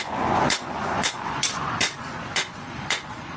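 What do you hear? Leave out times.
Hand hammer forging a piece of hot tractor disc plough steel on a small post anvil.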